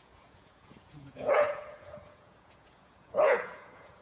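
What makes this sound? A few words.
dog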